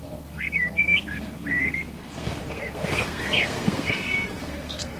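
A songbird singing a run of short, varied whistled notes. A brief rustle comes about three seconds in and a sharp tap just before four seconds.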